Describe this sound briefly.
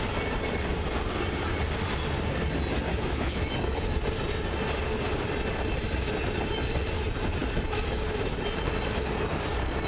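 Loaded crude-oil tank cars of a freight train rolling steadily past on their steel wheels and rails, with a continuous rumble and clatter.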